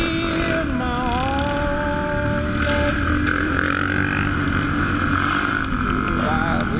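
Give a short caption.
Supermoto motorcycle engine running under way, heard close up from the bike with wind noise.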